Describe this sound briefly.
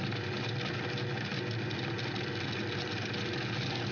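Electric meat grinder running steadily under load as it crushes hard sugar candy through its grinding plate, a continuous motor hum over a dense grinding noise.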